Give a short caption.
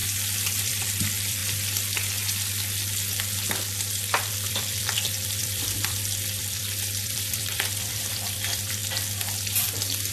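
Bacon strips sizzling in a nonstick frying pan: a steady hiss with scattered small pops of spitting fat.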